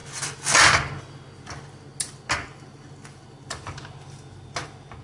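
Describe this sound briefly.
Scattered light clicks and taps of handling.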